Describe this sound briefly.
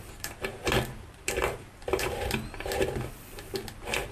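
Cotton wick and metal wick tube of a kerosene stove being handled and pressed into the stove body: soft fabric rubbing and scratching, with scattered sharp clicks and taps of metal.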